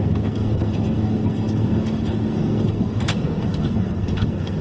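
Engine idling steadily with a low, even hum, and one short click just under three and a half seconds in.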